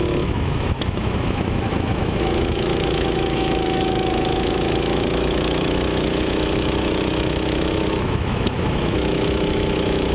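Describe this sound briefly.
Rental go-kart engine running hard on the lap, its pitch climbing slowly as the kart gathers speed.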